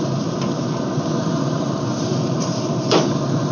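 Thick-cut ribeye steaks sizzling on the grate of a Pit Boss pellet grill over open flame at searing heat, with a single sharp click about three seconds in.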